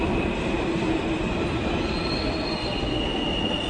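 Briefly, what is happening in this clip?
R160 subway train pulling into an underground station: a loud, continuous rumble of steel wheels on rail, with high squealing tones from the wheels coming and going throughout.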